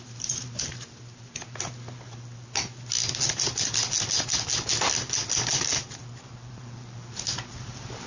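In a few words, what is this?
ratchet wrench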